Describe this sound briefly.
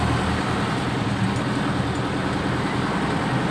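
A six-wheeler mini dump truck's engine running under way, heard from inside the cab with road noise.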